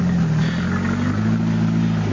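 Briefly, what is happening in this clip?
Rock crawler's engine revving under load while the rig climbs over rock ledges. Its pitch rises and falls several times, with a few sharp knocks along the way.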